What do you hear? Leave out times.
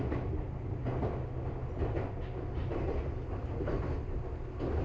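Meitetsu electric train running, heard from inside the driver's cab.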